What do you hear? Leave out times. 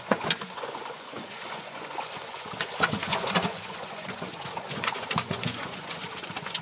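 A netted mass of fish thrashing and splashing in shallow pond water: a constant churning splash broken by many sharp slaps of fish against the water, growing louder in spells.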